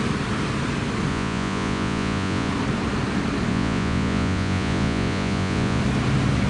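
Steady city street traffic noise, an even rush with a low engine hum underneath.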